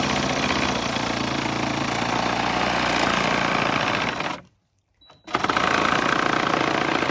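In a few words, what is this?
reciprocating saw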